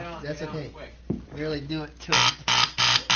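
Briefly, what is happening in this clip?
A person's voice, speaking or vocalizing without clear words.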